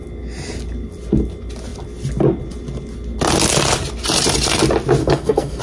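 A deck of tarot cards being handled and shuffled: two short taps in the first half, then a dense rustle of cards riffling for just under a second past the midpoint, followed by softer rustling with light clicks as the deck is squared.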